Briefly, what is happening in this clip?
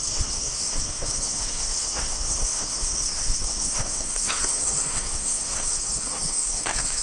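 Steady high-pitched drone of insects, with scattered footsteps and small clicks on the pavement.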